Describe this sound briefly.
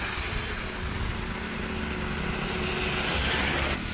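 Road vehicles passing on a rain-wet highway.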